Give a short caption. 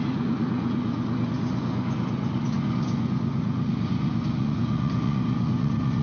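A single Union Pacific diesel locomotive leading a double-stack intermodal train, its engine drone growing steadily louder as it approaches.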